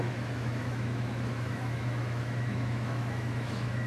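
A steady low hum with an even hiss and a faint high whine, the constant drone of a fan or air-conditioning unit running in a small room.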